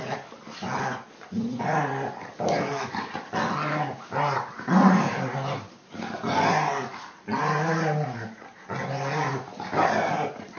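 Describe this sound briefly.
German Shorthaired Pointers growling in play as they wrestle.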